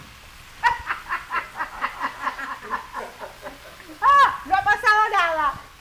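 A woman laughing: a long run of quick, repeated laughs starting about a second in, then a louder burst of laughing near the end.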